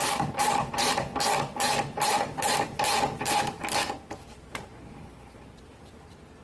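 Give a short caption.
Socket ratchet clicking in a steady run of strokes as a motorcycle front brake caliper mounting bolt is backed out of the fork leg.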